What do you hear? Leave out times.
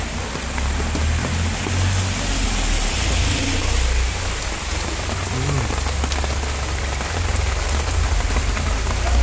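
Steady rain falling on wet ground and concrete, with rainwater running along a concrete drainage channel into a recharge-pit grating, over a steady low rumble.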